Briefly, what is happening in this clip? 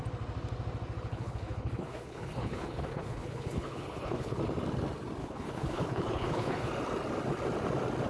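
Wind buffeting the microphone over a vehicle engine's low hum.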